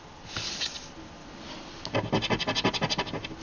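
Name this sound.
scratch ticket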